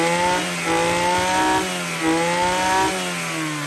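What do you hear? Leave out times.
Maruyama MBS320 brush cutter's 32cc two-stroke engine being revved.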